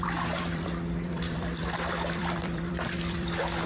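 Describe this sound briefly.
Pool water sloshing and splashing as a person wades and sweeps her arms through it, in many small irregular splashes, over a steady low hum.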